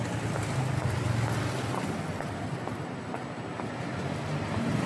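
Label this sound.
traffic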